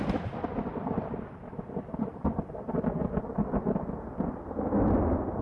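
Thunder: a sudden loud onset, then a long continuous rumble with crackles through it.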